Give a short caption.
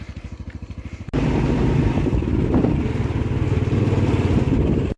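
Small motorcycle engines running with a steady low pulse.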